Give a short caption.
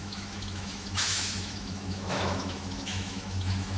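A pot of oyster mushroom soup boiling while a metal ladle stirs it, with sloshing and splashing of liquid.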